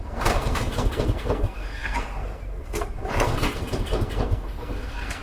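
Gravely walk-behind lawn mower being pull-started twice: each yank of the recoil starter cranks the engine with a rattling whir, but it does not catch. It has a replacement carburetor and the fuel cap is left loose to test for a blocked tank vent.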